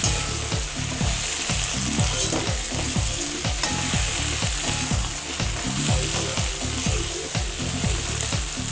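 Steel ladle stirring and scraping diced potatoes around a kadai in repeated strokes, over a steady sizzle of the potatoes frying in oil.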